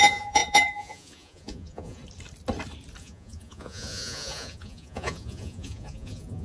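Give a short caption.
Someone eating a meal: quiet chewing and small clicks.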